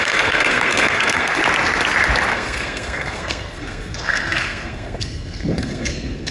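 Audience applause that thins out and fades over the first two or three seconds, leaving only a few scattered claps.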